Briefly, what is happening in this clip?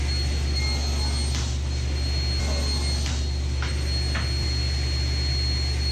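Grizzly table saw running with no load, a steady hum with a thin high whine.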